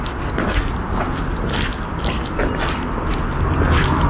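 Footsteps on a paved sidewalk, a gritty scuff about twice a second, over a low rumble of street traffic that grows louder near the end.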